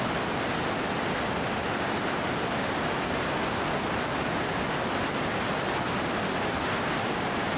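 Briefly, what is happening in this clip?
Steady rush of a fast mountain river, white water churning over boulders in an even, unbroken noise.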